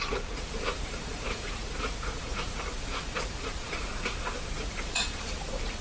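Knife and fork clicking faintly against a dinner plate while food is cut, with two sharper clinks near the end.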